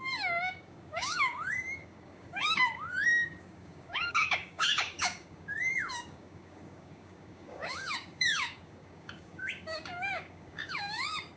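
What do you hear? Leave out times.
Alexandrine parakeet vocalizing: a run of short, loud calls that swoop up and down in pitch.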